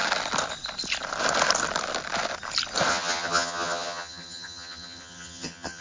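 Water being splashed onto a fresh banana leaf lying on the ground, a spattering patter in about three spells that stops about four seconds in, followed by a few faint clicks.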